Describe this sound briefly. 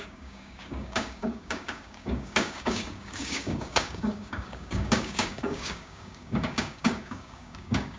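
NordicTrack SpaceSaver elliptical in use.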